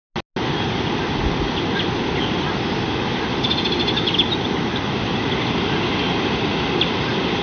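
Steady outdoor background hiss from an open-air wildlife microphone, with a short run of rapid high chirps about three and a half seconds in and a lone tick a few seconds later. The sound drops out to dead silence for the first moment before the hiss resumes.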